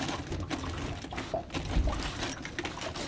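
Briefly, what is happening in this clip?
A freshly caught trout being handled and unhooked in a wet landing net: irregular wet slapping, squelching and rustling of net mesh.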